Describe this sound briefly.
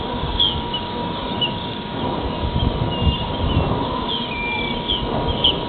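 Outdoor dusk ambience of insects and birds calling: many short high chirps over a steady high tone.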